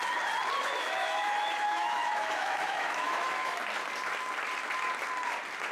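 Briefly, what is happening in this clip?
Audience applauding, with voices whooping and calling out over the clapping.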